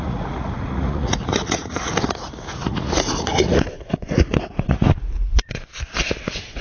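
Wind and sea noise on the camera microphone, then a run of knocks, scrapes and rubs from a hand taking hold of the camera. About halfway through the wind noise drops out, leaving scattered sharp clicks and taps; the loudest comes about three-quarters of the way through.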